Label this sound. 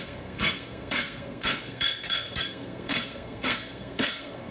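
blacksmith hammering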